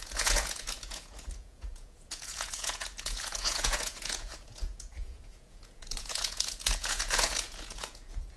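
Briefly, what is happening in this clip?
Foil Topps Platinum football card packs being torn open and their wrappers crinkled, one after another.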